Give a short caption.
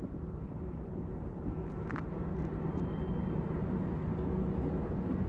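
GE AC4400CW diesel-electric locomotive running under power as it passes, pulling a string of grain hoppers, its 16-cylinder diesel engine humming steadily and slowly getting louder.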